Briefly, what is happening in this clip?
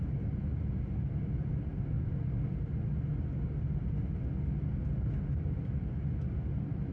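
Jet airliner cabin noise while taxiing: a steady low rumble of engines and rolling, with a few faint clicks.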